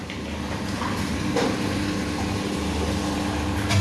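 Automatic 20-litre bottle-filling machine running: a steady hum with water streaming from the filling nozzle into a bottle. The bottle is filling to the brim and foaming at the neck.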